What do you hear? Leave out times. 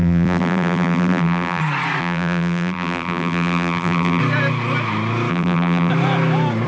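Drift cars' engines revving and tyres squealing as they slide sideways.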